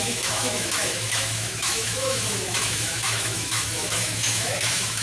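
Fried rice frying on a steel teppanyaki griddle, sizzling steadily while two metal spatulas chop and scrape through it, clacking against the hot plate about twice a second.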